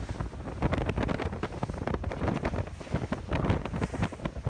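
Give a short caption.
Heavy wind buffeting the microphone on a speeding motorboat, in uneven gusts, over rushing water and the low drone of the tenders' engines.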